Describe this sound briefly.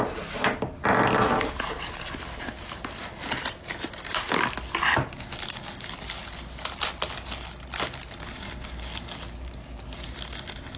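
Clear plastic packaging bag crinkling and rustling as a coiled USB-C cable is pulled out of it, with scattered clicks and rustles from handling the cable and cardboard box.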